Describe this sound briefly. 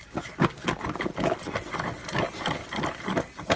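Chopped salad of black beans, corn, peppers and chicken being shaken in a lidded bowl.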